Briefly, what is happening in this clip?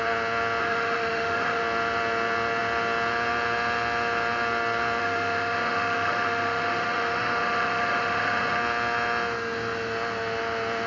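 Racing motorcycle engine heard onboard, held at high, nearly steady revs under full throttle.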